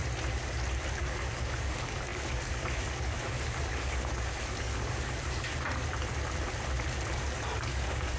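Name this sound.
simmering sauce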